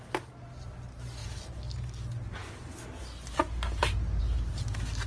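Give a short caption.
A kitten scrabbling and thrashing on the floor of a cardboard box, its paws and body knocking against the cardboard: about five scattered sharp knocks with light scratching between them.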